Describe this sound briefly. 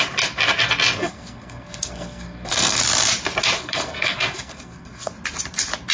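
A large tarot deck being hand-shuffled, cards flicking and slapping against each other in quick runs of sharp clicks.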